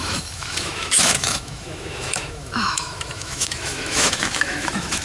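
Ferrocerium fire-starter rod scraped with its striker, several short rasping strikes throwing sparks onto dryer-lint tinder. The loudest strike comes about a second in, with fainter ones after.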